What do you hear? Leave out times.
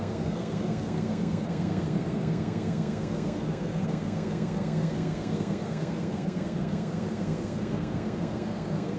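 Paint-booth fans hum steadily.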